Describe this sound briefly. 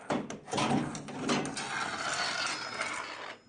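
Metal tools and lawn tractor transaxle parts clinking and knocking in irregular taps and rattles.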